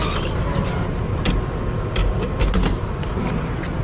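Ventra ticket vending machine dispensing a fare card: several sharp mechanical clicks and knocks from about one and a half seconds in, over a steady low rumble.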